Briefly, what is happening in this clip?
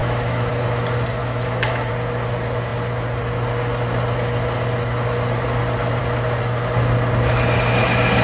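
Metal lathe running steadily.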